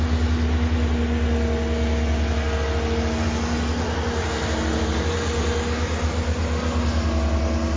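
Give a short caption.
Cat 308 mini excavator's diesel engine running steadily under load while it digs and swings, with whining tones that come and go as it works.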